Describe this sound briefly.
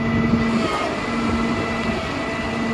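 Ford F650 Altec digger derrick truck running its hydraulic drill: a steady mechanical drone with a high, constant whine and a few light knocks.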